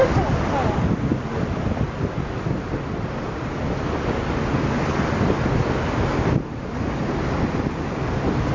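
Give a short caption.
Wind buffeting the microphone over the rush of water from a paddle steamer's wake, a steady noisy wash.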